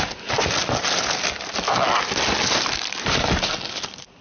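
Plastic courier mailer bag crinkling and crackling as it is handled and pulled open, a dense run of sharp crackles that stops about four seconds in.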